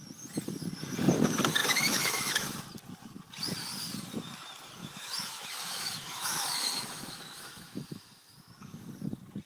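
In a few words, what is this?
RC car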